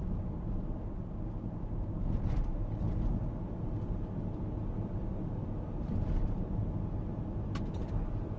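Car driving at about 45 mph, heard from inside the cabin: a steady low rumble of tyres and engine, with a few faint clicks.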